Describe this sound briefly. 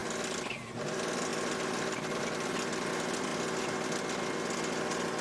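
Subaru Impreza WRC rally car's turbocharged flat-four engine idling steadily.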